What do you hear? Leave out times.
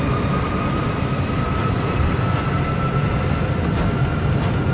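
Airbus A330 in its takeoff roll, heard from the cockpit: a steady low rumble of the engines and the wheels on the runway, with a thin engine whine rising slowly in pitch as thrust comes up toward takeoff power.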